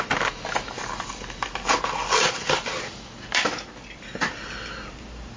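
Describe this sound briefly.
A run of irregular sharp clicks and taps with a little crackling, from small hard plastic items being handled.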